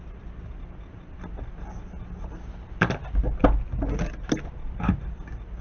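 Clear plastic ruler handled on cardstock over a cutting mat: a cluster of about five sharp taps and knocks from three to five seconds in, one with a dull thump, as the ruler is lifted and set down in a new position.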